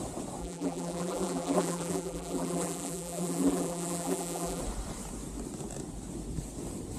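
Edges scraping and sliding over snow as a rider descends, a rough hiss that swells and fades with the turns, with wind rumbling on the microphone.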